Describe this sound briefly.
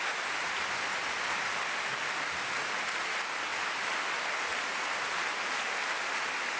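Large concert-hall audience applauding, a steady unbroken wash of clapping.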